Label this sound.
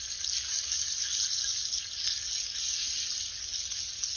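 frying bacon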